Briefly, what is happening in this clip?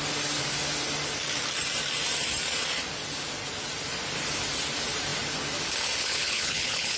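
Loud, steady rushing noise of a blast furnace cast house during tapping, with molten iron spraying sparks from the tap hole.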